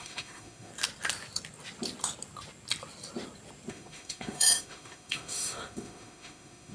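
Metal spoon clinking and scraping against a glass bowl while filling is scooped into puris: a run of light taps, with one sharp, louder clink a little before four and a half seconds in.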